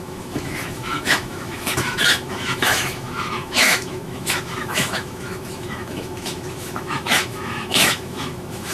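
A small shaggy dog rolling and wriggling on its back on a blanket, giving a string of short, irregular sounds, the loudest about three and a half seconds in.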